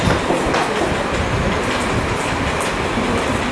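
Steady low rumbling noise with a couple of faint clicks about half a second and half a second in.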